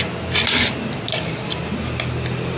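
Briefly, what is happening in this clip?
A table knife slicing through a soft cake and knocking and scraping against the plate beneath.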